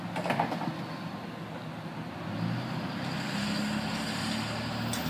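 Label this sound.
vehicle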